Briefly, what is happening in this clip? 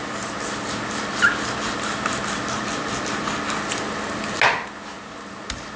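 Kitchen knife cutting open a raw pork loin on a cutting board: scattered light clicks and taps of the blade against the board and soft wet handling of the meat.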